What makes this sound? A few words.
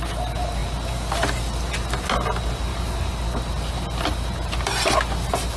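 plastic cover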